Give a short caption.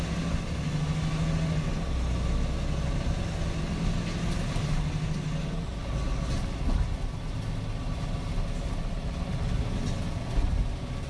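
Diesel engine of a 2008 PDG-RA273KAN low-floor city bus idling steadily.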